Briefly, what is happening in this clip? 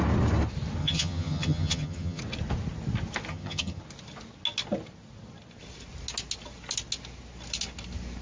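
Sharp metallic clicks and taps, irregular and some in quick pairs, from a socket wrench being fitted to and worked on the gearbox plug.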